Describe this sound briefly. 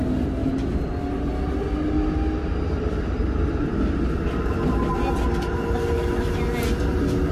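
Keikyu 1500 series field-chopper-controlled electric train accelerating out of a station, heard from inside the car.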